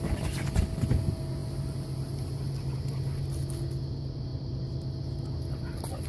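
Inflatable bounce house's electric blower running with a steady low hum, with a few thumps in the first second or so.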